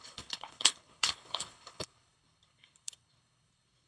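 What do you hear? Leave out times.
Hands handling and opening a small face massager and its plastic packaging.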